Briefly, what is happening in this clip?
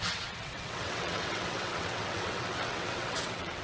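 An automatic form-fill-seal bagging machine for 25 kg bags running on the factory floor: steady loud mechanical noise with a low rumble, scattered clicks, and a few short bursts of hiss.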